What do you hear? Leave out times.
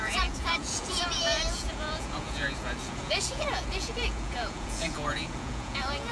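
Low, steady engine and road drone of a moving car, heard from inside the cabin.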